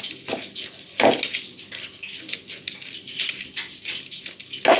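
Small fish and flour rattling in a stainless steel mesh strainer being shaken to coat the fish in flour: a run of irregular clicks and scrapes, with two louder knocks, about a second in and near the end.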